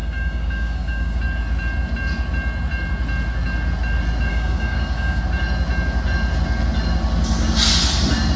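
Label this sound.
freight train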